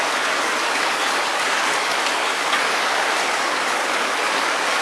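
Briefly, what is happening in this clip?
Steady rain falling on a sago-palm thatch roof: an even, unbroken hiss of drops.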